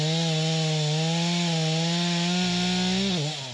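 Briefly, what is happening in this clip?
Two-stroke chainsaw held at full throttle, cutting into the base of a standing tree.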